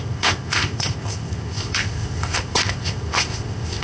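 Tarot deck being shuffled by hand: a dozen or so short, irregular card snaps and rustles over a faint steady low hum.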